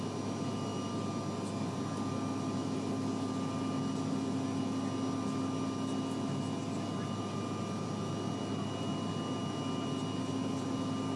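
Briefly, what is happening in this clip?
Inside the cabin of a CRJ-700 climbing out after takeoff: the steady roar of its rear-mounted General Electric CF34 turbofans and rushing air, with a low hum and a thin high whine held steady through it.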